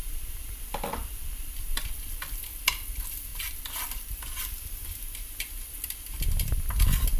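Wooden spatula stirring and scraping chopped garlic frying in oil in a frying pan, with a light sizzle and irregular scrapes against the pan. A louder low rumble comes in near the end.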